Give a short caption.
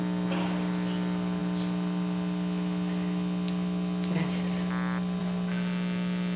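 Steady mains hum, a low electrical drone picked up through the lectern's microphone and sound system.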